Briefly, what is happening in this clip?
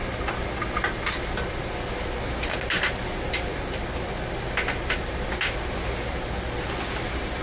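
About ten light, irregular clicks and taps from handling test equipment at a workbench, over a steady low hum.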